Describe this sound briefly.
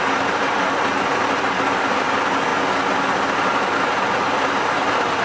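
Colchester metal lathe running under power while turning a shaft between centres on a final finishing pass, a steady machine hum with gear whine.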